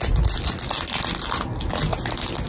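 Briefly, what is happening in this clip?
Foil wrapper of a Pokémon TCG Chilling Reign booster pack crinkling and tearing as it is opened by hand: a dense run of small crackles.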